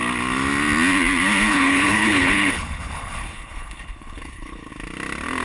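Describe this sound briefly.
Dirt bike engine, heard close from its handlebar-mounted camera, revving up and falling off again and again as the bike accelerates and slows around a motocross track.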